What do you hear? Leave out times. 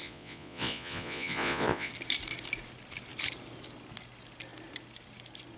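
Keys jangling and small brass lock cylinders clicking against each other as they are handled.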